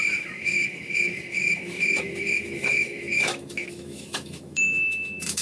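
Cricket chirping in a steady rhythm, about two chirps a second, stopping about three and a half seconds in. A short high beep follows near the end.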